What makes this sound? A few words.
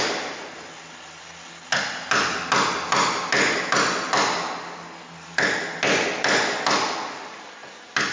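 torch igniter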